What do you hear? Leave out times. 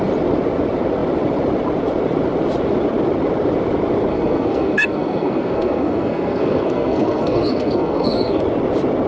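Class 66 diesel locomotive heard from its cab while running, its two-stroke V12 engine and running gear making a steady rumble.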